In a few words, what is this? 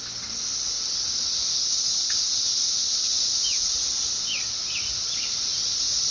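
insects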